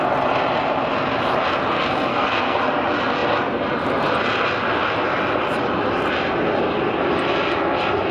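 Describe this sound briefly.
Fighter jet's engines, a loud, steady jet noise as the aircraft flies a display pass.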